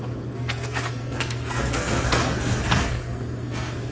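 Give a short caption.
Knife cutting and scraping through frozen beef sirloin tip on a cutting board: scattered clicks and scrapes.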